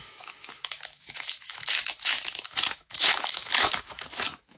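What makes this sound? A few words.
foil packet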